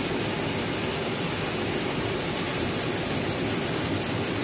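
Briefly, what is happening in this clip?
CNC wide belt sander running while it sands rubber strips fed through on its conveyor.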